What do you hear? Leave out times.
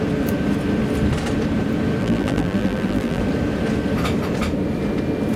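Cabin noise inside an Airbus A350-900 taxiing after landing: a steady low rumble with a faint thin whine and a few light clicks.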